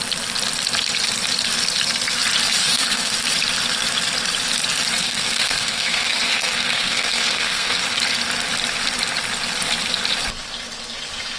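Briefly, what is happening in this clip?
Slabs of tofu frying in hot oil in a nonstick pan, sizzling and crackling steadily.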